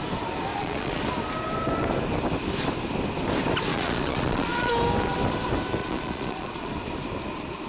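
Riding noise from a recumbent bicycle moving along a road: wind rushing over the microphone and road rumble, with scattered rattling clicks and a few brief squeaks.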